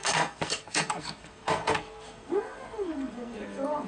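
Plastic and paper packaging crinkling in sharp, separate bursts as store-bought items are unwrapped by hand. About two and a half seconds in comes a short call that rises and falls in pitch, with a briefer one just before the end.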